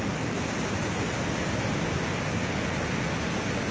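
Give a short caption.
Waterfall pouring down close by.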